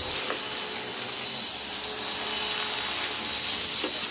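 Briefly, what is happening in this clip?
Small Bissell upright vacuum cleaner running steadily as it is pushed over a shag rug, sucking up scattered debris. The motor has a thin high whine.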